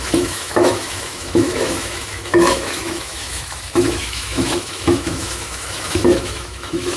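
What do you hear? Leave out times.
Spatula stirring chicken and yogurt masala in a nonstick kadai.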